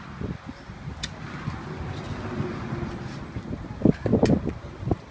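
Outdoor ambience of wind buffeting the microphone, with faint distant voices and a brief raised voice about three and a half seconds in, and a couple of sharp clicks from handling the phone.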